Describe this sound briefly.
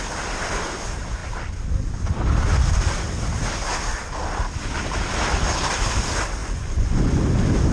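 Wind rushing over a GoPro's microphone during a downhill ski run.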